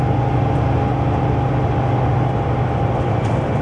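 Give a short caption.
Scania/Alexander Dennis Enviro400 double-decker bus under way, heard from inside the lower saloon: a steady diesel engine drone over tyre and road rumble.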